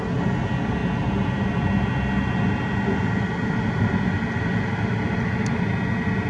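Komatsu PC350 hydraulic excavator's diesel engine running steadily, with a steady high whine over a low rumble.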